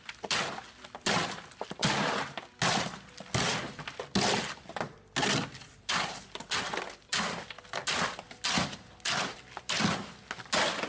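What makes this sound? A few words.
concrete mixing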